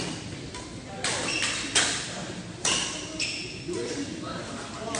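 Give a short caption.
Badminton rally.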